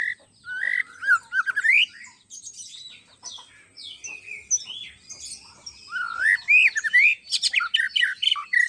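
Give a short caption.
White-rumped shama singing.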